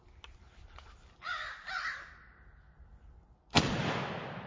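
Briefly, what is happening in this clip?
Two crow caws.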